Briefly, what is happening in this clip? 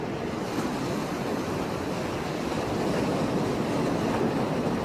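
Rough sea surf breaking on a rocky shore.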